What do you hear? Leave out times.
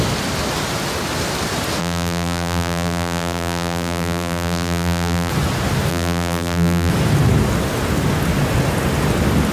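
Steady rain falling.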